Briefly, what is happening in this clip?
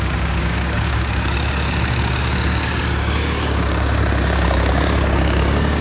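Tractor diesel engine running steadily under load as it drags a karah (land-levelling scraper) across a field, heard from the driver's seat.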